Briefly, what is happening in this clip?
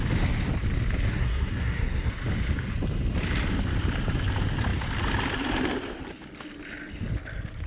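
Wind buffeting the microphone of a mountain bike's handlebar camera, over the rumble and rattle of the bike rolling fast down a dirt trail.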